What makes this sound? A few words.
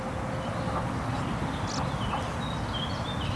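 park ambience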